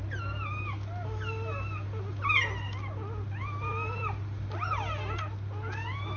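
Newborn Labrador Retriever puppies squeaking and whining in a string of short, high, wavering cries, with one louder squeal about two seconds in. A steady low hum runs underneath.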